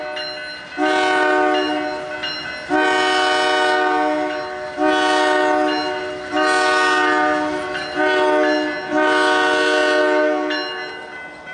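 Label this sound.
train horn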